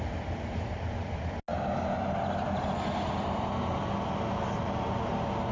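Locomotive engine idling steadily, a continuous low rumble. The sound cuts out for an instant just before one and a half seconds in, then the rumble carries on with a stronger mid-pitched hum.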